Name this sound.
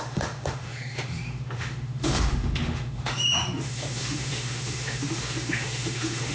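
faucet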